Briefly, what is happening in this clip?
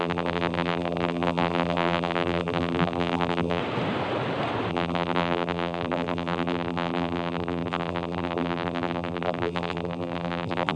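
Mountain stream rushing over rocks, a steady wash of water, with a few faint clicks late on.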